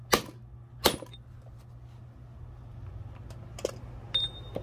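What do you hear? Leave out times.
Sharp metal-on-metal hammer blows on the U-joint yoke of a 2004 Jeep Wrangler TJ rear driveshaft, knocking the old U-joint's bearing caps and clips loose.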